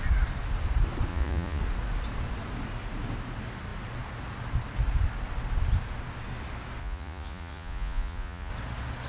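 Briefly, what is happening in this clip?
Outdoor ambience: insects chirping steadily in a high, even trill with a faint pulsing, over an uneven low rumble of wind on the microphone.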